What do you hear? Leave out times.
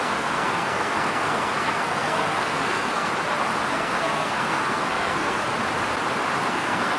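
A steady, even rushing hiss that does not change in level.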